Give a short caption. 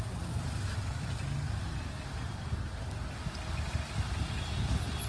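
Street crowd noise: many voices talking at once, none clear, over a steady low rumble.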